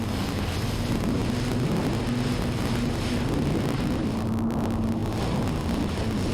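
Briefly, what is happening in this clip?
A jet ski's engine running steadily at speed, its drone wavering slightly in pitch, over the rush of water and wind on the microphone.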